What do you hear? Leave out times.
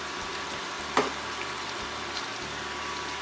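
A pan of chicken, tomatoes and canned white beans in their brine, bubbling and sizzling steadily on the stove.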